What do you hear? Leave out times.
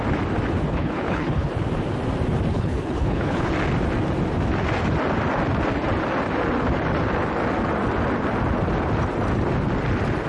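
Wind rushing over the microphone of a bicycle-mounted action camera while riding: a loud, steady rush that swells and eases slightly.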